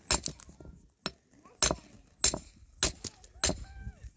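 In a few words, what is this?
knocking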